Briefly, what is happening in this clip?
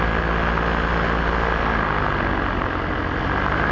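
Paramotor's two-stroke engine and propeller running in flight, the pitch dropping and climbing again in slow swells as the throttle is eased and opened, over a steady high whine and rushing air.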